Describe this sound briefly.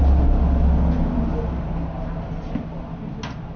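A heavy road vehicle passing by.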